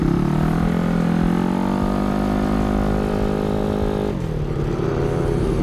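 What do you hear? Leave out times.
Small motorcycle engine ridden hard around a track, its note climbing and dropping over and over as the throttle opens and closes through the corners, with a steady rush of wind noise.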